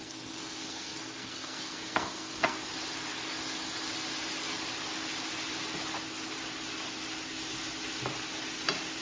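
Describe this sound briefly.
Shredded cabbage, carrots and broccoli sizzling in a frying pan with a steady hiss while being stirred with a wooden spoon. Scattered sharp clicks and knocks of the spoon against the pan sound through it, over a steady low hum.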